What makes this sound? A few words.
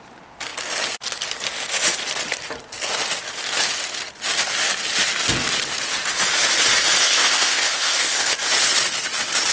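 plastic bag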